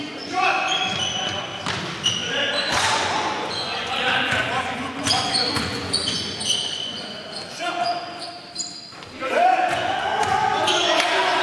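Basketball game sounds in a large gym: a ball dribbled on the hardwood floor, short sneaker squeaks, and players' voices calling out, with a louder shout about nine and a half seconds in.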